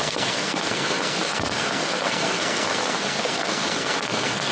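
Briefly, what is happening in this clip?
Steady rain falling, with scattered drops pattering on a nearby surface.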